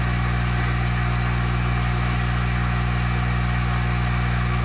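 Aquarium filter pump running: a steady low hum with a faint even hiss over it.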